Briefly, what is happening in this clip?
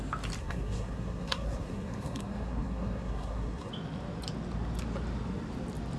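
A person chewing and eating charcoal-grilled mullet close to the microphone, with scattered small wet mouth clicks.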